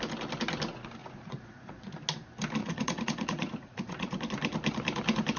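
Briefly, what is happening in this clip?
Brass key blank in an impressioning handle being rocked and twisted in the keyway of a Master Lock No. 77 padlock: fast runs of small metal clicks and rattles in two long stretches, as the pins are made to mark the blank.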